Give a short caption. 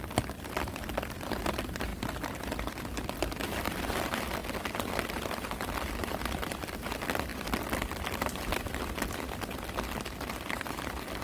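Spring rain falling and pattering.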